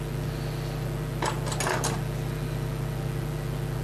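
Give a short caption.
A steady machine hum from bench equipment.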